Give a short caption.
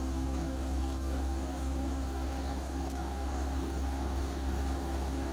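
Wheat thresher driven by a Swaraj 855 tractor's diesel engine, running steadily while threshing: a continuous engine drone mixed with the whir of the thresher's drum and belts.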